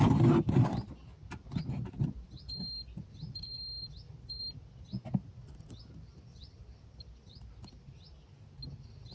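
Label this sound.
bird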